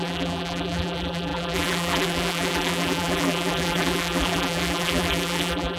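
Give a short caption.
Waterfall rushing steadily, with cascades of water splashing onto rocks. The level changes abruptly up or down several times.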